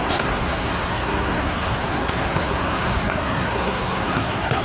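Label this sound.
cricket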